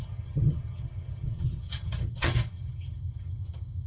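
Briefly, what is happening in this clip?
A cat pouncing and scrambling after a feather wand toy on a blanket over carpet: a run of soft, dull thumps from paws landing.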